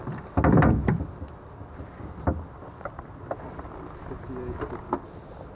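Knocks and thumps from a musky being handled on a wooden measuring board over a boat's livewell: a loud cluster about half a second in, then scattered lighter single knocks.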